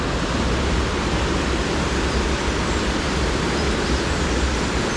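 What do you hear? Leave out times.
A mountain stream's rushing water, loud and steady.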